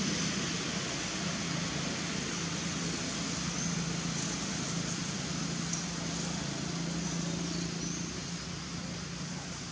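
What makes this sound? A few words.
traffic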